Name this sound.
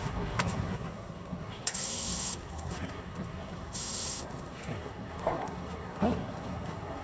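ambience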